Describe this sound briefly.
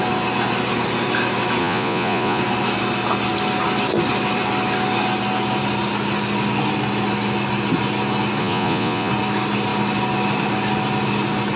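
A steady machine hum.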